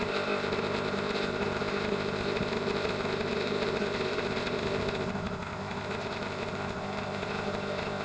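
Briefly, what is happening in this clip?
DJI quadcopter's motors and propellers humming steadily in flight, heard from the camera on board. The pitch shifts slightly a few times.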